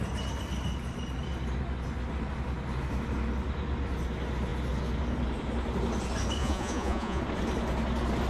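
Steady low engine rumble under a constant haze of background noise, with no clear start or stop.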